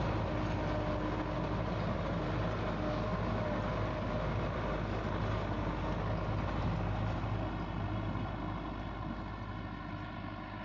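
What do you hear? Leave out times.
Belarus MTZ-82 tractor's four-cylinder diesel engine running steadily under load while pulling a plough.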